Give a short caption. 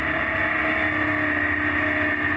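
Tractor's diesel engine running steadily under load while towing an earthmoving scraper, heard close up with no break or change in pitch.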